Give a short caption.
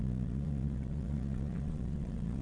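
A vehicle's engine running as it drives, heard from inside the cabin. Its note shifts as the throttle changes.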